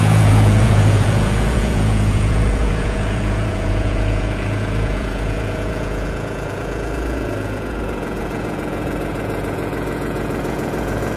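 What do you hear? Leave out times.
Radio-controlled model trucks driving, with the simulated diesel engine sound of their onboard sound modules running steadily.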